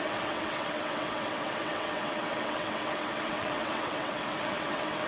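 Steady mechanical whir and hum, like a fan or air handler running, with a few faint constant tones through it.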